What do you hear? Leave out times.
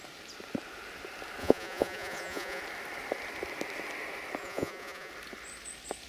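Steady rain falling.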